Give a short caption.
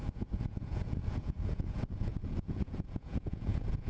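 Honda CBR250R single-cylinder engine running at a steady cruise on an open road, heard from the handlebars under heavy wind rush on the microphone. A faint engine hum comes and goes in pitch.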